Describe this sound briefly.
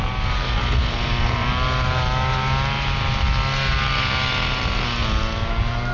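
An engine running steadily, with a constant low hum and a pitch that wavers slowly up and down.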